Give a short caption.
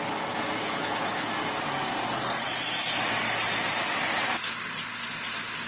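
Diesel semi truck running steadily while it unloads hay bales with its tilting bed.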